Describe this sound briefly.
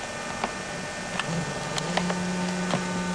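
About a dozen sharp, irregular clicks over a steady hum.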